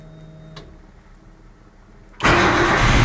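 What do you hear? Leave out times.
Lada 2108 (VAZ-2108) being started by push button.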